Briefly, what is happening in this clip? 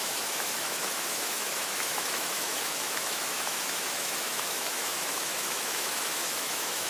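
Steady rain falling: a dense, even hiss of drops that does not let up.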